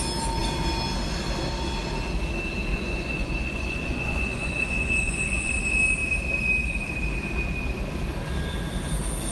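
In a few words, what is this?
freight train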